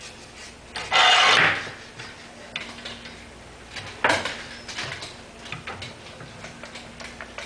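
Metal bar clamps and aluminum angle being handled on a workbench: a brief loud metallic scrape about a second in, a sharp knock near the middle, and small clicks and rubbing in between.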